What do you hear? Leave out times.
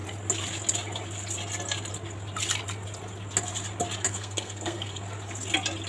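Soaked rice being tipped from a steel bowl into a pot of hot water, with light wet splashes and scattered small clinks over a low steady hum.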